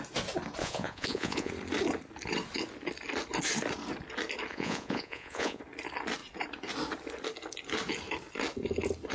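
Close-miked chewing of a mouthful of food: a dense, irregular run of short wet mouth clicks and crunches.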